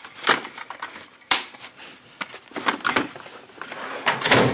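Clicks and knocks from handling a metal tool chest, then a louder sliding rattle near the end as a drawer is pulled open.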